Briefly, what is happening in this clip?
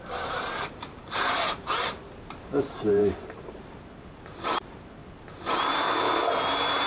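Cordless drill boring into wood, reaming out a hole to take a carriage bolt: a few short trigger pulls.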